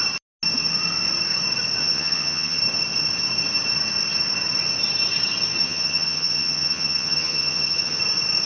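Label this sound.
insects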